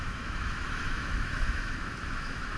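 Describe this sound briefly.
Creek whitewater rushing and churning through a rapid, a steady roar of water.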